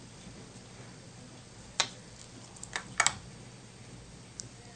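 Small plastic switch-harness parts clicking as they are handled and fitted together: a sharp click about two seconds in, a quick double click just after three seconds, and a fainter click near the end.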